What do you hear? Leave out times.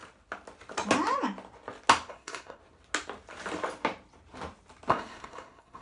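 Clear plastic packaging crinkling and rustling in irregular bursts as it is handled.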